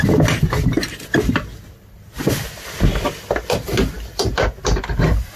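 A glass incandescent bulb's screw base scraping and clicking as it is turned into a plastic lamp socket. After a short pause comes a run of sharp handling clicks, with the sharpest click near the end as the bulb is switched on.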